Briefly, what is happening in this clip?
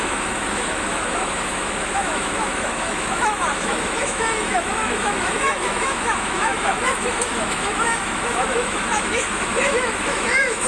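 Several people's voices, indistinct and overlapping, over steady background noise.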